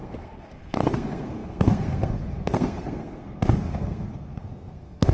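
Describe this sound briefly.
Aerial firework shells bursting one after another.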